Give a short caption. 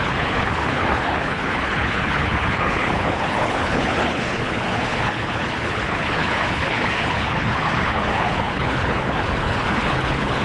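Steady roar of dense expressway traffic: cars and buses rolling past in several lanes.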